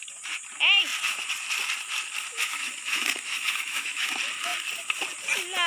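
Native pigs, a sow and her piglet, feeding on banana leaves and chopped banana stalk: wet munching and crunching mixed with rustling leaves, a steady run of small crackles and clicks.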